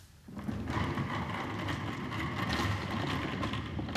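A wooden table being pushed across a stage floor, scraping steadily for about three and a half seconds from half a second in.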